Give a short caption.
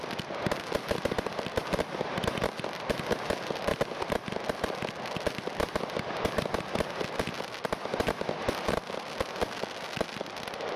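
Firework battery ('Ghosthunter') firing: a dense, unbroken run of sharp cracks and pops as shots rise and burst into crackling stars.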